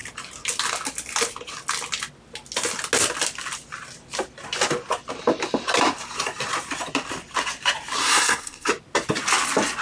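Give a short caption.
Cardboard trading-card box being opened and handled by hand: irregular rustling, scraping and crinkling of the box and wrapper.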